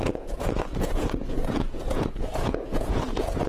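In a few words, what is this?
ice chewing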